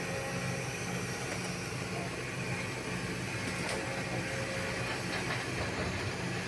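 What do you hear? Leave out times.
Sumitomo hydraulic excavator's diesel engine running steadily under load with a hiss, as it digs soil and swings it into a dump truck.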